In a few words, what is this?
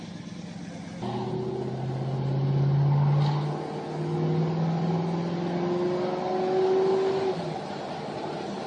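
car engine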